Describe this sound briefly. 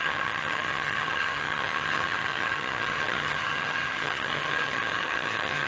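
Homemade line-boring machine running steadily, its motor and gearbox turning a boring bar that cuts through a steel pivot bore on a JCB loader. The sound is a continuous mechanical whine and clatter.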